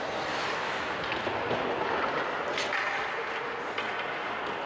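Ice hockey game sounds in a rink: a steady hiss of skates and arena noise, with a few sharp stick-and-puck clacks, the loudest about three seconds in.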